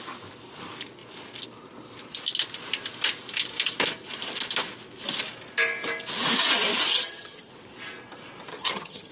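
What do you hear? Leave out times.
Irregular metallic clicks, knocks and scraping as a part is worked loose by hand under a Ford Crown Victoria during fuel pump removal.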